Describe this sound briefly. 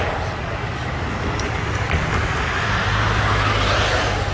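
Road traffic passing, two vehicles swelling in and fading out one after the other over a steady low hum.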